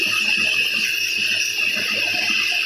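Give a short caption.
Sawmill band saw running and ripping a thick wooden slab: a steady high whine over a hiss of cutting.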